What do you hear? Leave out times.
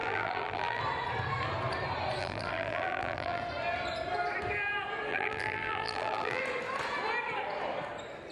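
Sound of a live basketball game: a ball dribbling on a hardwood gym floor amid the continuous voices of players and spectators.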